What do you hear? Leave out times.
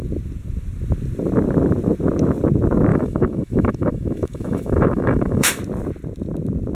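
Wind buffeting the microphone throughout.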